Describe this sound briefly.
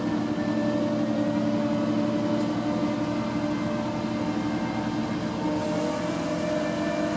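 Liebherr LTM1350-6.1 mobile crane's diesel engine running under hydraulic load while the crane holds and moves a suspended staircase section.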